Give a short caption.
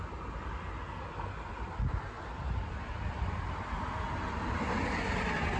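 A passing vehicle.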